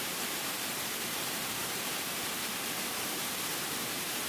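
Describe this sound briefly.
Swollen floodwater pouring over a dam and churning through rapids.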